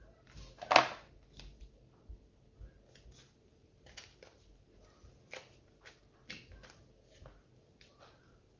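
Hands handling a container wrapped in crinkly foil gift paper, pressing the paper down: scattered light rustles and taps, with one louder knock about half a second in.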